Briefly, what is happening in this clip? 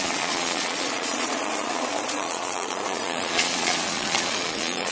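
Bolens mulching push mower's Briggs & Stratton single-cylinder engine running steadily under load while cutting grass, with a few brief clicks over the engine noise.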